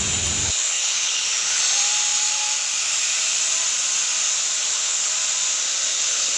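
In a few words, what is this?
angle grinder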